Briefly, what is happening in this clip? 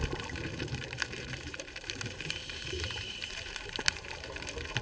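Underwater sound picked up through a camera's waterproof housing: a muffled rushing.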